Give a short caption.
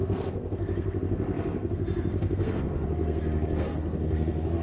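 Motorcycle engines idling side by side, a Yamaha MT25 parallel twin and a Kawasaki ZX-25R inline four, with an even pulsing beat.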